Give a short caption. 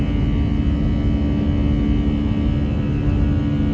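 Cabin noise of an Airbus A320-200's jet engines at climb power just after takeoff: a loud, steady rumble with two steady low hums over it.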